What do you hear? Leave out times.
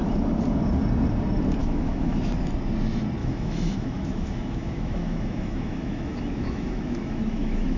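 Car driving slowly, heard from inside the cabin: a steady low engine and road rumble.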